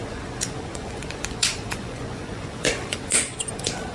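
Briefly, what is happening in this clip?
Hard plastic model-kit parts clicking as they are snapped together and nipped from the plastic runner with hobby nippers. A couple of faint clicks come first.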